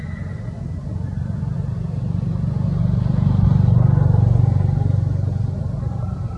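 A motor vehicle passing by: its low engine rumble builds, is loudest about three and a half seconds in, then fades away.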